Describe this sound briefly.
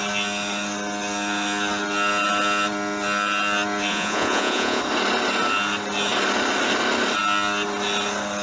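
Nova Galaxi DVR wood lathe running with a steady motor whine while a hand-held pad rubs against the spinning cedar-and-resin bowl.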